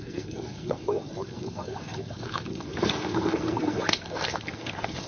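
Muddy water sloshing and splashing around a person wading through a shallow canal.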